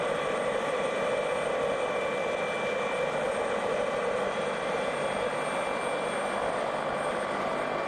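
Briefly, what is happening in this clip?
Helicopter running on the ground with its rotors turning: a steady turbine whine over engine and rotor noise.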